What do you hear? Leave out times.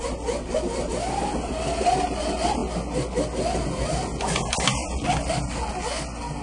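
Small electric motor of a 1/32-scale shark nose Ferrari slot car whining as it laps the track, its pitch rising and falling over and over as the throttle is worked through the corners and straights. A light clicking rattle of the car on the track runs alongside.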